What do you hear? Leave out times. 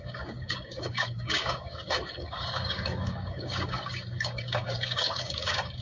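Sea water lapping and splashing against the hull of a small outrigger boat, with irregular drips and slaps over a faint steady low hum.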